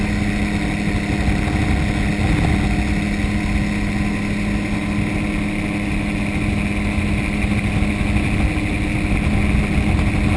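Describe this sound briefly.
Gyrocopter engine and propeller droning steadily in flight, a continuous hum with a couple of held tones and no changes in speed.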